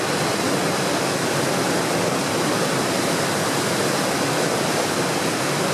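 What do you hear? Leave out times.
Tidal rapids rushing steadily: fast current and whitewater breaking over a large standing wave, an even, unbroken rush of water.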